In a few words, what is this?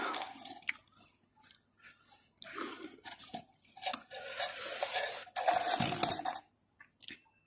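chewing crisps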